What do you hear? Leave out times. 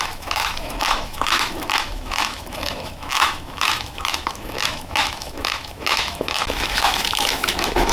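Raw, uncooked white rice grains being chewed: a rapid, steady crunching.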